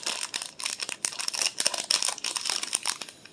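Clear plastic bag crinkling and rustling as it is pulled from a box and handled, a dense run of crackles that stops about three seconds in.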